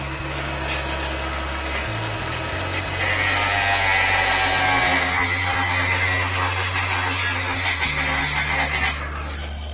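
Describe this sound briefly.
Cutoff wheel spinning at high speed and cutting into a seized steel exhaust-flange bolt.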